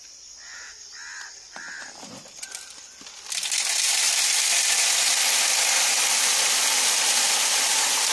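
Maize seed pouring from a pan into a seed drill's metal seed box: a steady rushing rattle of kernels that starts about three and a half seconds in. Before the pour, a crow caws three times.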